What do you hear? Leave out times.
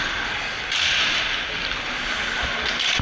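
Ice hockey game sound at rinkside: a steady hiss of skates on the ice and arena noise.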